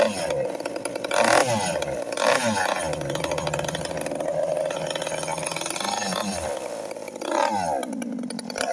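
Small model engine of a radio-controlled hot rod boat running, revved up and down several times with steadier running in between.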